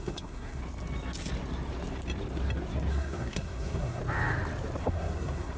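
House crows feeding at clay bowls: scattered light clicks of beaks pecking, with one short harsh crow caw about four seconds in.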